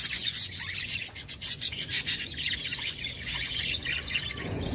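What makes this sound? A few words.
budgerigar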